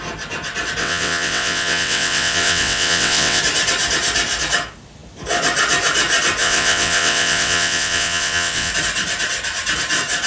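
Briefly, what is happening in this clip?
The side of a pastel pencil is rubbing over Pastelmat paper in quick, short back-and-forth strokes, shading in a dark background.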